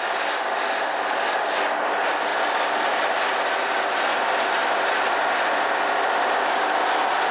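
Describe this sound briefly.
Case 1030 tractor's six-cylinder diesel engine running steadily under load while hauling manure, heard loud from inside the cab.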